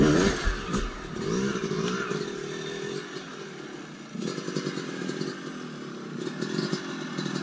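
Two-stroke Yamaha dirt bike engine revving up and down several times as it is ridden, growing louder near the end as it comes closer.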